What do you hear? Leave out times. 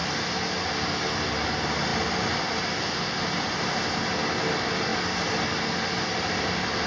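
Turboprop engines of a Dornier 228 running at ground idle: a loud, steady rushing noise with a constant high whine that does not change.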